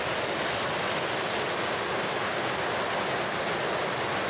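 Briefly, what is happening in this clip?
Ocean surf: a steady wash and rumble of waves breaking.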